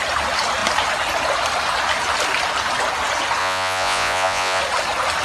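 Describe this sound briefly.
Shallow stream running steadily around a person crouched in it, a continuous, even water sound.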